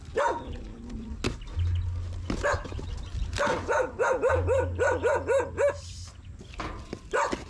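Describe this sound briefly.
Dog barking in several quick runs of short barks and yaps, over a low rumble that comes and goes.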